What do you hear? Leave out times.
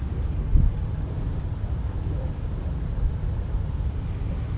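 Wind buffeting the microphone as a steady low rumble.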